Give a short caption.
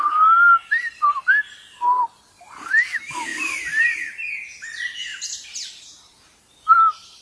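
Eurasian blackbird singing: several separate fluty, warbling phrases with pauses between them, some ending in a higher twitter.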